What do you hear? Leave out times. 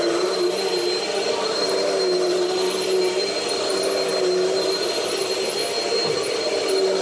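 Vacuum cleaner running steadily: a constant motor whine with a thin high tone held above it.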